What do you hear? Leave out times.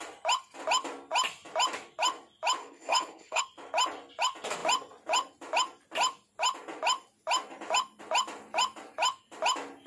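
White-breasted waterhen (ruak-ruak) lure call.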